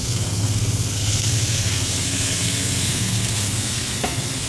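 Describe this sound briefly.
Onions sautéing in a hot pan, sizzling steadily.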